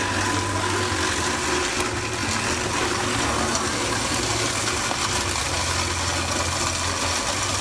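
An engine running steadily at idle: a low, even hum.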